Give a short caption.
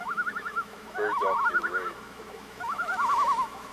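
Agitated birds calling over and over in short, quavering cries.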